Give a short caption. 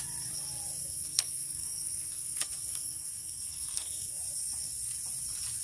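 Split bamboo strips clicking and rustling as they are woven by hand into a basket, with a few sharp light clicks scattered through, over a steady high hiss.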